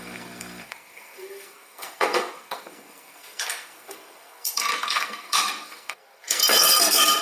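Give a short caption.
Ice cubes clattering into a glass cup.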